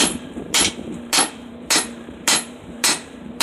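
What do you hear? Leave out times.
Hand hammer striking red-hot steel bar stock on the anvil of a bench vise, forging a blade blank.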